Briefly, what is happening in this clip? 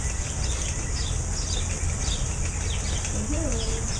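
Steady hiss of lawn-sprinkler spray falling on the grass, over a steady low rumble, with small birds chirping in short falling notes again and again.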